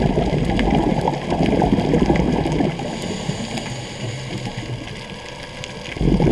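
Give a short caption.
Scuba diver breathing through a regulator, recorded underwater.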